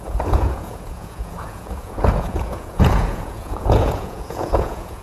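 Bodies thudding onto foam mats in aikido breakfalls as several pairs practise throws, about five separate impacts, each with a short echo from the large hall.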